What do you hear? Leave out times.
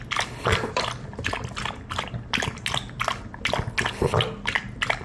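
Small dog lapping water from a stainless steel bowl.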